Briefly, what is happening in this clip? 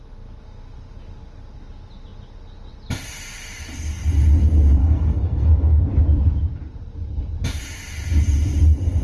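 Inside a Seibu 2000-series electric commuter train (set 2057F): a heavy low rumble with two sudden bursts of hiss.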